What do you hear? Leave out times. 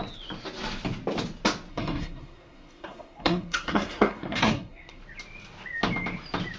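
Tire being levered onto a rim with a long tire-changing bar on a manual tire changer: repeated knocks and clanks of the metal bar against the rim, with short high chirping squeaks of the rubber bead sliding over the rim edge a few times.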